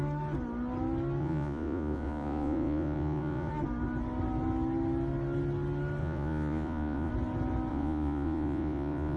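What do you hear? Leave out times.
Sports car engine heard from inside the cabin, accelerating hard from low speed to nearly 300 km/h. Its pitch climbs through each gear and drops at every upshift, about six shifts, coming further apart in the higher gears.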